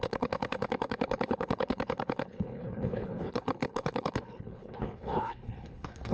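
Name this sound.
paintball marker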